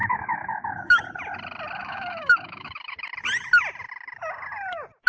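Crakes calling, played as a lure recording: a dense, overlapping chatter of short downward-sliding notes from more than one bird, breaking off about four and a half seconds in into a few separate loud calls.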